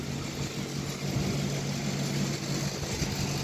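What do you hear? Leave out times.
City street traffic: car engines running and cars passing.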